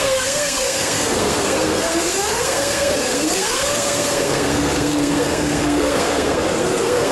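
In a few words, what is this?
race car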